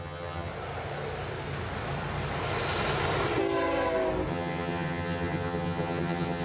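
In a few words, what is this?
freight train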